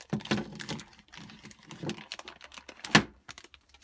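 Clear plastic bag crinkling and crackling in irregular bursts as a small metal network switch is handled and unwrapped from it, with one sharp click or knock about three seconds in.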